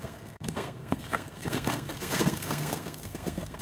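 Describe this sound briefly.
Hoofbeats of a ridden horse moving across a sand arena surface, a run of irregular knocks.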